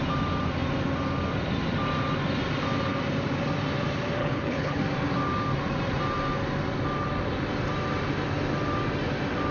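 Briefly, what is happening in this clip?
Diesel engines of Shantui crawler bulldozers running under load while pushing mud.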